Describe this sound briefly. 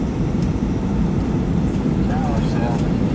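Cabin noise of a Boeing 757-200 on final approach: a steady low rumble of engines and airflow.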